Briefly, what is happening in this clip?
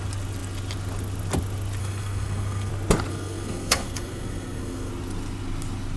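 Isuzu Rodeo engine idling with a steady low hum.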